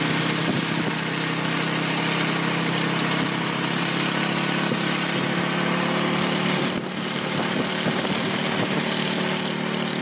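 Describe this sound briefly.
Engine of a homemade helicopter running steadily.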